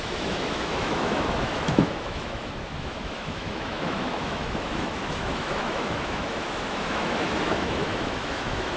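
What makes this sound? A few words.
surf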